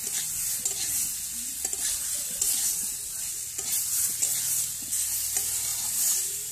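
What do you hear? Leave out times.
Boiled whole potatoes sizzling in hot oil and spice paste in a metal kadai while a metal spatula stirs and scrapes them around the pan, with many small scraping clicks over a steady sizzle.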